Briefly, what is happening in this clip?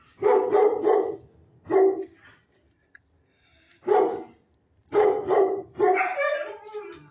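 Dogs barking in a shelter kennel block.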